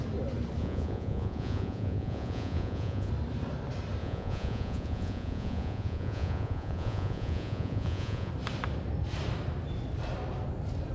Chaillot, Paris, France - Palais de Tokyo
Walking around the still half finished new areas at the Palais de Tokyo during the 30 hr non-stop exhibition.
15 April 2012